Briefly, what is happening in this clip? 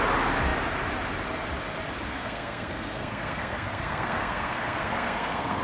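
Airbus EC135 P2 helicopter's twin turbine engines running at ground idle with the main rotor turning after landing.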